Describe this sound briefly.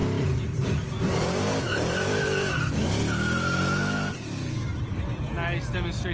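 Sports-car engines revving hard one after another as the cars pull away, the pitch climbing and dropping again and again.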